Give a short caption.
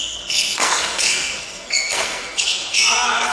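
Badminton footwork on an indoor hall court.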